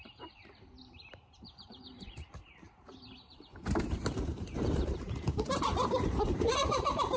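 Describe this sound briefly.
A flock of young Light Brahma chickens calling as they come out of the coop, with a few drawn-out calls.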